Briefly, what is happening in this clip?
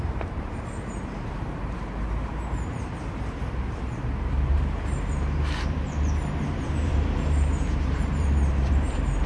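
Outdoor ambience.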